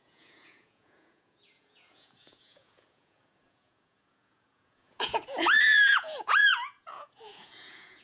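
About four and a half seconds in, a toddler lets out a high-pitched squealing laugh, its pitch sliding up and down for over a second, followed by softer giggles.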